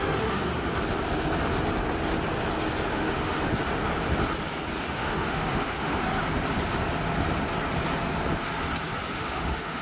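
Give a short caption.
Tracked earth-moving machine working: its diesel engine runs steadily under the clatter of the crawler tracks.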